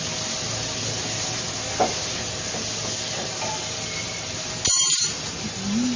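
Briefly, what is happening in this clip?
Onion-tomato masala sizzling in a steel kadai while a wooden spatula stirs it, knocking lightly against the pan a couple of times.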